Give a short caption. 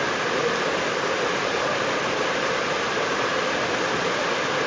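Steady rushing noise with faint hum-like bands in it and no distinct knocks or other events.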